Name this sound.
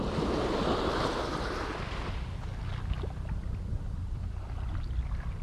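surf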